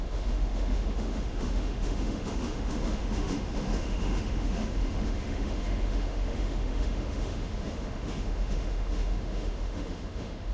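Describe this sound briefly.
Freight train passing close by: diesel locomotives and freight cars rolling past, wheels clacking on the rails.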